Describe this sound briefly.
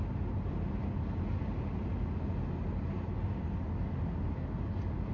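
Steady low rumble of a car driving at motorway speed, tyre and engine noise heard from inside the cabin.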